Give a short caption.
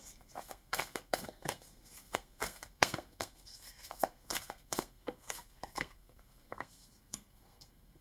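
A deck of tarot cards being shuffled by hand.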